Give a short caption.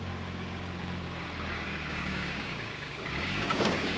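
Truck engine running steadily under load as it tows a dead truck forward.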